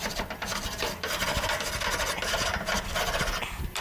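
Hot gas grill grates being scrubbed with quick, repeated scraping strokes to clear burnt-on gunk. A sharp clank comes near the end.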